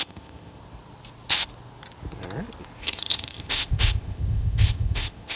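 Aerosol spray can spraying onto a steel strap hinge in short bursts, with a longer hiss about two and a half seconds in. A low rumble about three and a half seconds in.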